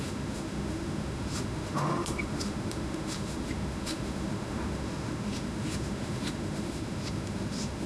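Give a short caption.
Glossy slime with glitter and crushed makeup mixed in, kneaded and stretched by hand: scattered sticky clicks and small pops over a faint steady hum.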